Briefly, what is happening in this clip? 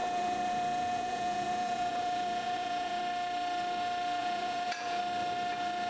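Ben-Bend 2000 hydraulic exhaust pipe bender's pump running with a steady high whine while it bends a steel tailpipe.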